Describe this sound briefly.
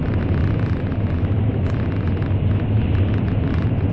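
Cabin noise of an N700 series Shinkansen running at speed through a tunnel: a steady, loud, deep rumble and rush with scattered faint clicks.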